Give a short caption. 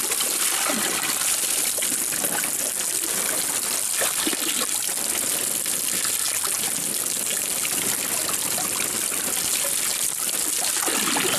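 Water from a bamboo pipe spout pouring steadily into a plastic-lined bathtub.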